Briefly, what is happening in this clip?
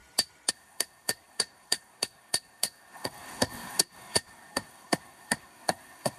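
Hand hammer striking a red-hot steel knife blade on a small steel anvil block.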